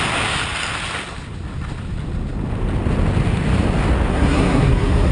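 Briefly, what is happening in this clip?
Wind rumbling on a pole-mounted action camera's microphone during a ski descent. Over it.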